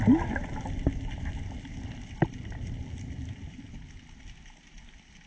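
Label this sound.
water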